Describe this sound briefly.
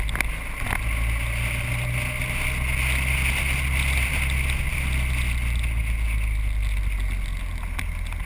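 Motorcycle engine running while riding, its low note shifting a few times as the revs change, with wind noise on the microphone.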